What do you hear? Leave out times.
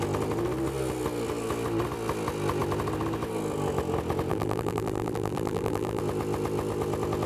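1952 Hoffmann MR175 motorcycle's two-stroke engine running just after a kick start, idling and wavering in speed.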